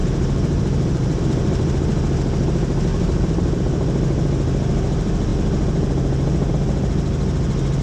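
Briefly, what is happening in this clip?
Helicopter in flight: a steady, loud drone of engine and rotor with a constant low hum that does not change.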